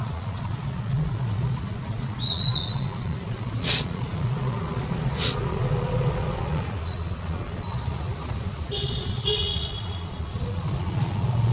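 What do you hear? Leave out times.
Forest ambience: a steady, high-pitched insect buzz, with a few short chirps and four sharp clicks.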